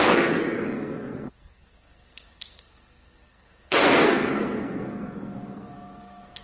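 Two shots from a Ruger Blackhawk .357 Magnum single-action revolver, about four seconds apart, each followed by a long echo off the concrete walls of an indoor range; the first echo cuts off abruptly. Between and after the shots come faint clicks of the hammer being thumbed back.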